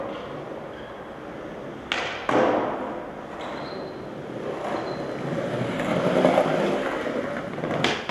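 Skateboard wheels rolling over smooth tiled pavement, with two sharp clacks of the board about two seconds in and two louder ones near the end.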